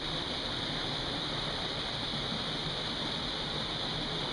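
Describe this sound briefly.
Creek water rushing and cascading over rocks: a steady rushing hiss that changes abruptly in level and tone several times.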